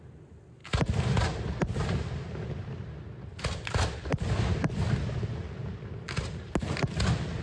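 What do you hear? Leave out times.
Fireworks display.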